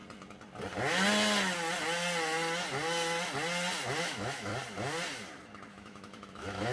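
Chainsaw revving up and down in quick repeated surges as it cuts at the top of a tall tree. It eases off about two-thirds of the way through, then revs again near the end.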